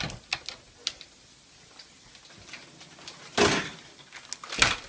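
An interior door being handled and opened: a few faint clicks in the first second, a short louder swish a little before four seconds, then a cluster of small knocks and taps around five seconds as someone comes through.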